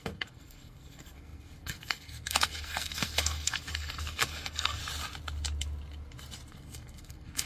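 Plastic packaging crinkling and rustling, with scattered small clicks, as items are unwrapped and a bubble-lined plastic bag is opened.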